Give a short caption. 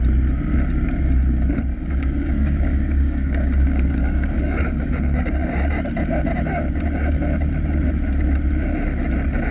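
Polaris ATV engine running steadily as the quad rides along a dirt trail, heard through a camera mounted on the machine's front rack, deep and loud with little change in pitch.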